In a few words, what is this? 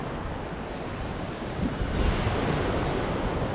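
sea waves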